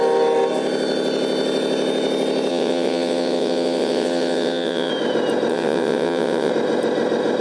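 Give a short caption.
Diesel truck engine sound from the RC Scania tow truck, running steadily.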